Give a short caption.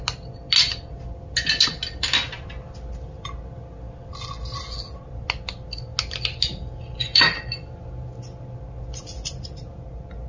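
Slime being mixed by hand: irregular squishy crackles and small pops, with sharper clicks here and there.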